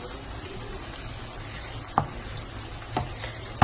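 Fish and vegetables in escabeche sauce sizzling and simmering in a frying pan, with a steady hiss. A wooden spatula taps against the pan three times in the second half.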